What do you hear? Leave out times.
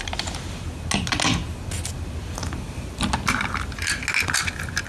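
Plastic Plarail toy train cars clicking and clattering as they are handled and set on a wooden surface: scattered sharp clicks.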